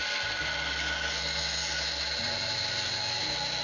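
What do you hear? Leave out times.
Bench bandsaw running and cutting a thin metal plate: a steady sawing noise with the machine running underneath.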